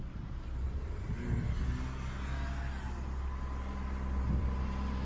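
A motor vehicle's engine running steadily at low revs, a low even hum, with light noise under it.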